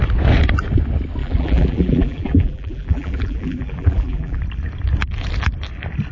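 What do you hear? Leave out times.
Muffled underwater noise with scattered sharp clicks and knocks.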